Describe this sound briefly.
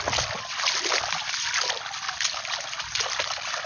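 Muddy rice-paddy water splashing and sloshing as someone wades through it step after step, with bundles of rice seedlings splashing down into the water.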